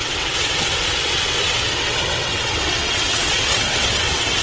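Two hand-held blue bengal flares from Jorge burning with a steady hiss.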